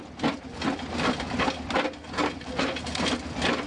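Old stationary engine running slowly, its exhaust firing in even, sharp puffs at about two and a half a second.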